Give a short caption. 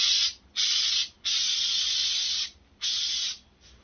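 Aerosol can of foam-and-fabric web spray adhesive hissing in four short bursts as it is sprayed onto upholstery foam.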